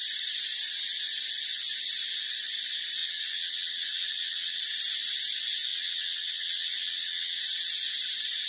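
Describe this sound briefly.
A steady, shrill high-pitched drone that does not change throughout.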